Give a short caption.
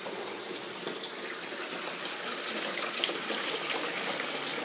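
Water pouring down a tiered decorative fountain, splashing steadily from bowl to bowl.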